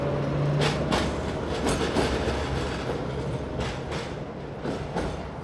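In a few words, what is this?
tram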